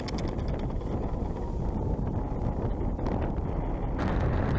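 Wind rushing over the onboard camera microphone of a low-flying RC model plane, with its motor and propeller running steadily underneath. About four seconds in the rush grows louder and brighter.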